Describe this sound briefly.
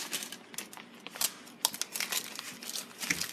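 Plastic bag crinkling and rustling as it is handled and cut open with scissors, amid irregular small clicks and knocks.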